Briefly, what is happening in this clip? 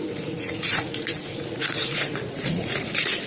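Plastic packaging wrap crinkling and tearing as it is picked apart by hand: irregular crackles.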